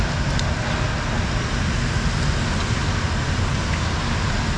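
Steady low rumble with a few faint, crisp clicks of cats crunching dry kibble from a plastic tub.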